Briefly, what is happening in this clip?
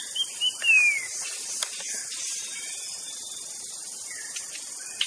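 White-rumped shama (murai batu) singing loud, fast whistled phrases in several bouts with pauses between them, over a steady high hiss.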